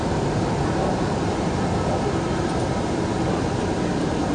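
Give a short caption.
Steady running noise heard inside a Link light rail car travelling between stations: the rumble of wheels on the rails mixed with the hum of the car's ventilation.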